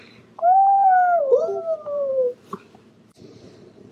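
A drawn-out whining cry of about two seconds, sliding slowly down in pitch, with a second, wavering line joining it partway through.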